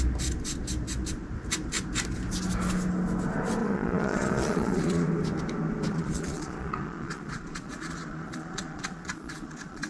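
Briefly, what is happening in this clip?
A Sharpie marker scratching in many short, quick strokes on the edge of an aluminium tile trim, touching up its shiny cut ends.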